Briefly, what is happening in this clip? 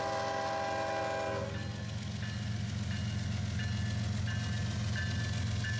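Norfolk Southern GE ES44DC diesel locomotive leading a freight train over a grade crossing, its engines throbbing under load.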